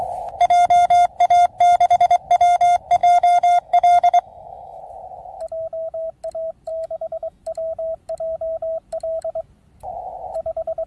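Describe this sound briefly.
Morse code (CW) from an amateur radio transceiver on the 6 m band: a steady mid-pitched tone keyed on and off in dots and dashes as a station's signal is received and copied.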